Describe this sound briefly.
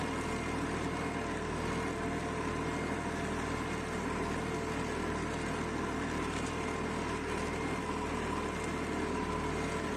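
Erkunt Kısmet 55e B tractor's diesel engine running steadily under load as it pulls a nine-tine chisel plough through the soil.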